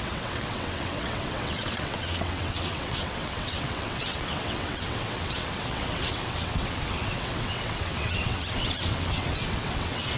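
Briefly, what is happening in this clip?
Small mouse giving short, high-pitched squeaks in irregular clusters: distress calls as it is batted by a cat.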